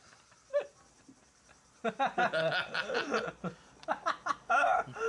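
Men laughing hard in short bursts, hushed for about two seconds near the start, then breaking out again.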